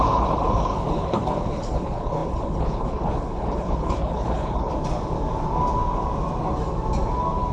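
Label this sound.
racquetball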